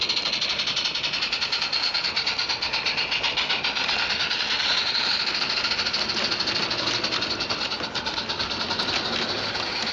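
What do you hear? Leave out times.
Small live-steam garden-scale locomotive running: steam hissing and a quick chuffing exhaust.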